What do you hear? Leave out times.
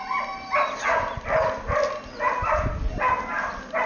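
Dogs barking and yipping on and off, with the odd whine.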